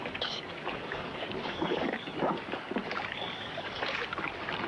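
Sea water splashing and slapping against the side of an inflatable boat as scuba divers move about in the water alongside it, in short irregular splashes.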